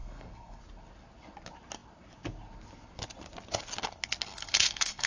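Baseball card pack wrapper being torn open by hand: a few soft handling clicks, then from about three seconds in a run of sharp crinkling and tearing that grows louder.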